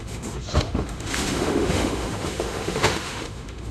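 Thin plastic wrapping rustling and crinkling as a wrapped toy is pulled out of a cardboard box, with a few sharp crackles, the loudest about three seconds in.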